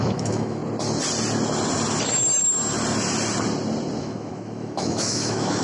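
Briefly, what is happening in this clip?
Ultrasonic rotary table plastic welding machine running its weld cycles.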